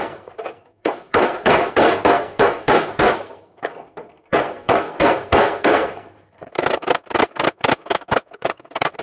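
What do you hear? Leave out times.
Hammer rapidly tapping a chisel, metal on metal, to drive rusted-away remnants out of the folded-over lip of a 1928 Ford Model A steel trunk lid skin.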